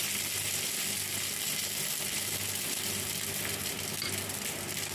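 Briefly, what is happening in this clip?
Millet-and-vegetable patty batter sizzling in a little oil on a hot flat iron pan.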